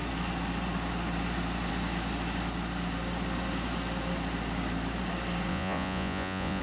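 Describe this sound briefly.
New Holland LS190 skid steer's diesel engine running steadily while the machine drives and lifts its loader bucket, with only slight changes in its note under the hydraulic load.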